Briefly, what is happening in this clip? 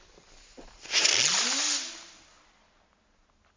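Two Pyroland Schreckschraube flying spinner fireworks going off one after the other.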